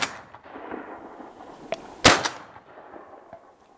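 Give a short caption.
Shotgun shots at flying doves.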